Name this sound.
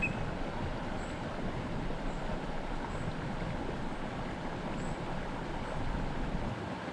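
eagle, creek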